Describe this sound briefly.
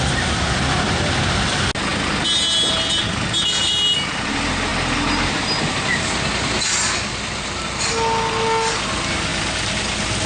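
Road traffic at a jammed railway level crossing: vehicle engines idle and run in a steady rumble.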